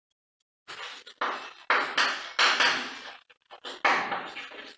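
Chalk writing on a chalkboard: an irregular run of short taps and scrapes, one for each stroke of the letters, starting after about a second of silence.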